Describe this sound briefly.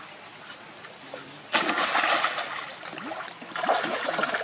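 Macaques splashing in a pool.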